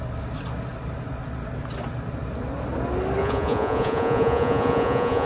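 Cooling fans of a 1990s Windows NT management server, still its original unreplaced fans, spinning up: a steady fan rush with a whine that starts rising in pitch about two seconds in and then levels off, the whole getting gradually louder.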